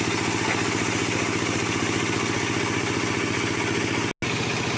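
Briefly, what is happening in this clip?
Band sawmill running steadily, its band-saw blade cutting through a sonokeling (Indian rosewood) log: a loud, even machine hum over a noisy haze.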